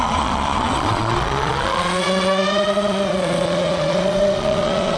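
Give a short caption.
Diatone 225 FPV quadcopter's brushless motors, heard from its onboard camera.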